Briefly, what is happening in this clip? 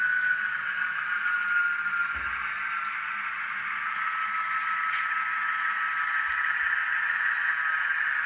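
Model CSX diesel locomotive's onboard sound system running its diesel engine sound through a small, tinny speaker.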